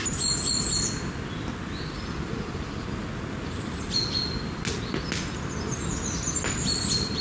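Woodland ambience: a steady low rumble with small birds giving short, thin high calls now and then. There are a few sharp clicks about four and a half to six and a half seconds in.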